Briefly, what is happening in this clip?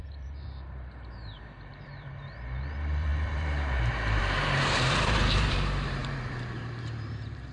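R8-shape Rover 216 SLi automatic hatchback driving past on a country road.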